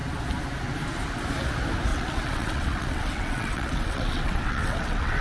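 Street ambience: a steady low rumble of road traffic and a bus engine, growing a little louder near the end, with faint voices.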